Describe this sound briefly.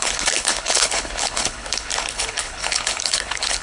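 Plastic snack bag crinkling and crackling as it is pulled open by hand.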